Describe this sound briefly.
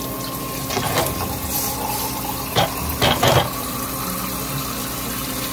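Water running from a kitchen tap into a stainless steel sink during hand dish-washing.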